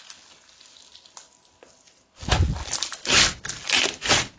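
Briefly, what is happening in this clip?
Hands kneading, pressing and stretching a large lump of beaded clay slime, giving a quick, irregular run of sticky squishes and sharp pops.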